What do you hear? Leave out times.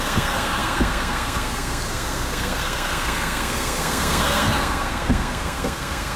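A car driving through heavy rain.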